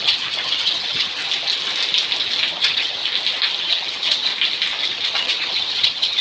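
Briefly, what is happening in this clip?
Heavy monsoon rain pouring onto a flooded, muddy yard: a steady, dense hiss of countless drops.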